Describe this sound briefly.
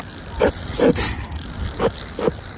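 Handling noise from a spinning reel worked by hand right at the microphone: scattered knocks and clicks.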